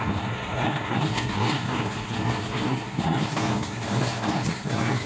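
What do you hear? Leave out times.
Tractor engine running with a tractor-drawn square baler working behind it, picking up and compressing dry sugarcane leaves in a steady mechanical din of rapid knocking.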